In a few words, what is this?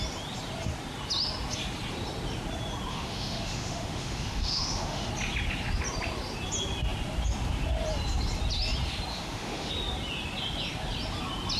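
bird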